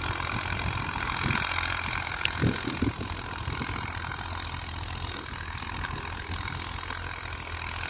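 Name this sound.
tractor engine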